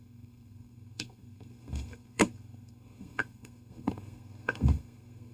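Scattered clicks and knocks of small objects being handled and moved while someone rummages for an item. There are about seven short sounds, the sharpest a click about two and a half seconds in, with duller thumps about two seconds in and near the end.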